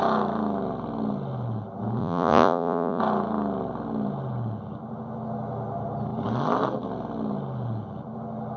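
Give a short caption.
2015 Chevy Silverado's 5.3L Ecotec3 V8 running through Kooks long-tube headers and a Jones JT3030 turbine muffler, revved in about six quick blips from idle, each rising sharply in pitch and falling back.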